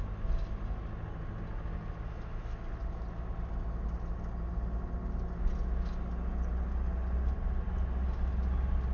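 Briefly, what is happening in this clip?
Van engine and road noise heard from inside the cab while driving, a steady low rumble whose engine note shifts a few times as speed changes.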